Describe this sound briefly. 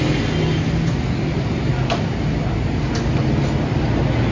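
Steady low hum of an idling vehicle engine amid street traffic.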